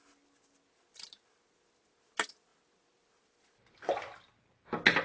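Double-edge safety razor drawn through shaving lather and beard stubble: two noisy strokes about a second apart near the end. Before them come a couple of short, sharp clicks.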